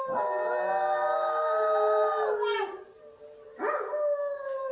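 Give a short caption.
Dogs howling along with howls from a TV: a German shepherd-type dog.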